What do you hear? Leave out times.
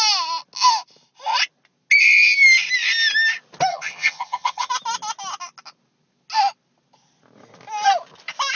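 A baby laughing in loud, shrill, half-screaming fits: bouts of rapid laugh pulses, a couple of long high squeals held on one pitch, and short pauses between bouts.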